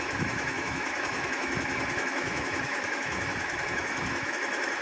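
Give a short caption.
Singer Simple electric sewing machine running steadily, stitching an embroidery design on cloth held in a hoop that is guided by hand.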